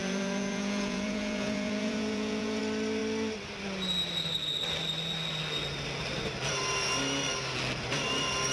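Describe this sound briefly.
Race pickup truck's V8 engine heard from inside the cabin under hard acceleration.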